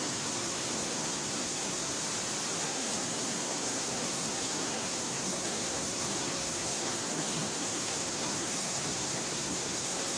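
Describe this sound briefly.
Tammermatic RoboJet tunnel car wash running: water jets spraying and rotating brushes scrubbing a car, a loud steady hiss of spray.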